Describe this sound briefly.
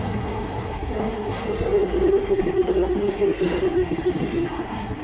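Tokyo Metro 16000 series electric train pulling into an underground platform and braking. A steadily falling whine from its traction motors drops in pitch as it slows, over a loud rumble of wheels with scattered clicks from the rail joints.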